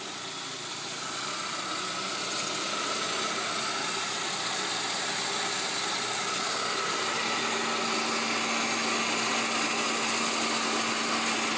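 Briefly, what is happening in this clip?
Saab 9-3 2.0 turbo four-cylinder engine idling with a rattle from the engine bay, the sign of a failing AC compressor clutch.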